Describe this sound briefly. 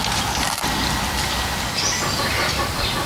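A wolf chewing meat off a bone.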